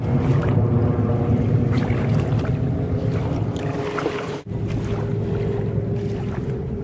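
A boat motor running steadily: a low drone with a faint steady hum above it, broken by two brief dropouts, one just after the start and one about four and a half seconds in.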